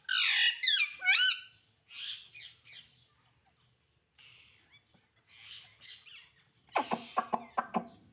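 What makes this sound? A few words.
parakeet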